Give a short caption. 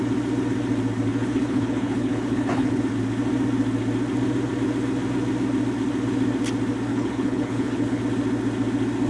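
2003 Mustang SVT Cobra's supercharged 4.6-litre V8 idling steadily through an aftermarket catted X-pipe mid-pipe and cat-back exhaust.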